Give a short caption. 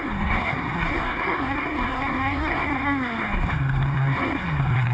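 Small nitro engine of an HPI Trophy 4.6 1/8-scale buggy, heard onboard, running at a steady idle. It is revved in short blips.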